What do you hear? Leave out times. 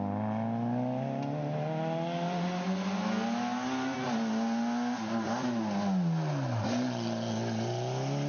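Two small hatchback rally cars at full throttle on a tarmac stage. The engine note falls as the first car goes by.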